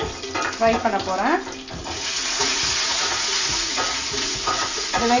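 Lentils, garlic and shallots frying in hot oil in a stainless-steel kadai, stirred with a wooden spatula; the sizzle gets louder about one and a half seconds in, as the shallots go into the oil.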